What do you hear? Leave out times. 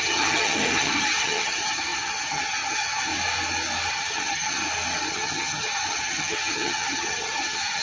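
Butane canister torch flame hissing steadily while brazing a copper pipe joint.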